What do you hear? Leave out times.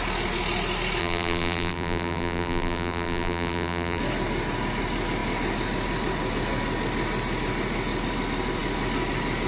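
Freshly overhauled Volvo D7E inline six-cylinder turbo-diesel in a wheel loader, idling steadily.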